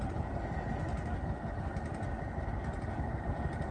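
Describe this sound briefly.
Landini hot-bulb tractor's single-cylinder two-stroke engine running steadily, with a thin high whine over its low rumble.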